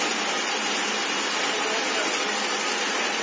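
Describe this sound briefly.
QH850 crash-lock bottom folder gluer running at production speed, its belts and rollers feeding small cartons through. It makes a steady, even mechanical noise with a strong high hiss and no breaks.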